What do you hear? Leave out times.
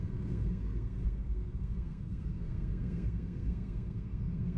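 Empty covered grain hopper cars of a freight train rolling past at a grade crossing.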